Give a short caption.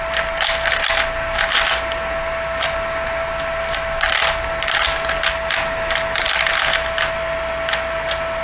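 A 3x3 puzzle cube being turned rapidly by hand: quick plastic clicks of its layers snapping round, in irregular flurries with short pauses, over a faint steady tone.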